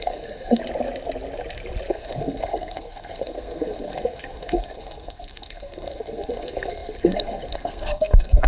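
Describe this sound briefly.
Muffled water sloshing and swishing heard through an underwater camera.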